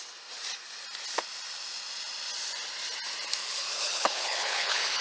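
A vehicle passing on the road, its tyre noise swelling slowly to a peak about five seconds in, with two sharp knocks as hardcover books are handled on a shelf.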